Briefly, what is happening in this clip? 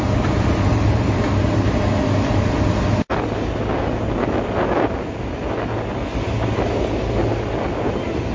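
Passenger ferry's engine running with a steady low hum, under wind buffeting the microphone and the rush of water along the hull.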